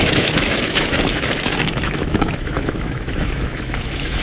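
Fat 4.6-inch bike tyres rolling over loose gravel and crusted snow, a continuous crunching crackle scattered with small clicks. The crunching eases about halfway through and comes back near the end. A constant low rumble of wind buffets the helmet or handlebar microphone.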